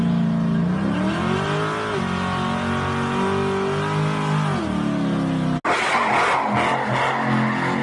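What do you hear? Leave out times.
Old pickup truck engines in three short clips. First a lifted Ford pickup's engine runs under load in deep mud.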